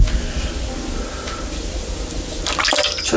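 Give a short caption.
Steel feeding tongs tapping and clattering against a clear plastic tub that holds a little water, while a mouse is held out to a pacman frog.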